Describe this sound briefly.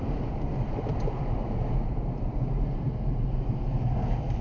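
Cabin noise of a Mercedes-Benz CLA250 under way: a steady low rumble of tyres and engine.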